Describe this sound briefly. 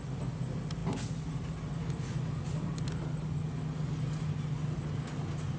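A motor vehicle running steadily on the move, a constant low engine hum.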